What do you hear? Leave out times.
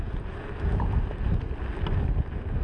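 Heavy wind rumble buffeting a GoPro's microphone during a fast mountain-bike descent on a rough road, steady and gusty throughout.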